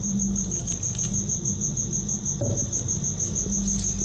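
A high, steady, rapidly pulsing insect chirp over a low hum, with a single short clunk a little past halfway.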